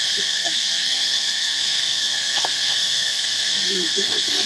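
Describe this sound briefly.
Insect chorus, a steady high-pitched drone.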